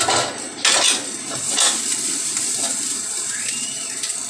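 A spatula scraping and stirring clam meat fry in a frying pan, about four short strokes in the first two seconds, then a steady low sizzle from the frying.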